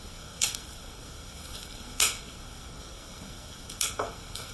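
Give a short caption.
Floral snips cutting stems.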